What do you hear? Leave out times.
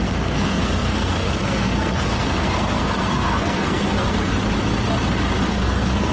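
Ford Endeavour's diesel engine idling steadily, a low even hum.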